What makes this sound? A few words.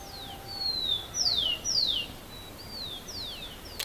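bird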